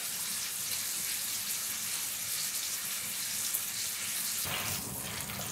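Beef roast searing in butter in a stainless steel frying pan: a faint, steady sizzle. About three-quarters of the way through, a low rustling joins as the roast is handled and lifted with tongs.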